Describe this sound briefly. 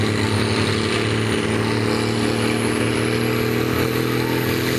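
Case 970 pulling tractor's diesel engine running hard under full load while pulling a weight-transfer sled.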